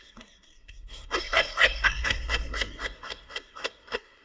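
People laughing in quick, high-pitched bursts, swelling about a second in and trailing off near the end.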